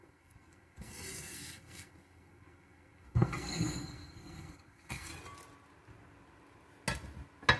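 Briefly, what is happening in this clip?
Wide-bladed kitchen knife slicing cabbage thinly on a wooden cutting board.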